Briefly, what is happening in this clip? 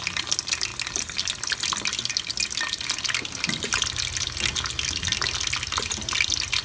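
Stuffed crab shells deep-frying in hot oil in a wok: a steady, dense sizzle and crackle of bubbling oil.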